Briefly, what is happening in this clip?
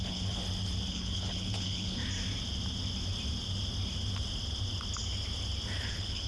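Steady chorus of insects in the woods, a continuous high-pitched buzzing drone on two pitches.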